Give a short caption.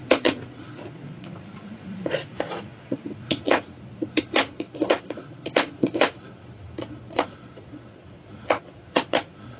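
Kitchen knife cutting apples on a cutting board.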